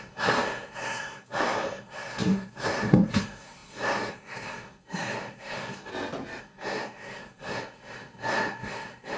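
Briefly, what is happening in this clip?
A man panting hard, out of breath from a heavy set of bent-over rows.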